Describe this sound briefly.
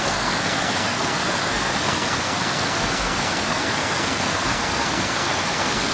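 Creek cascading over rocks in white-water rapids, a steady rushing of water.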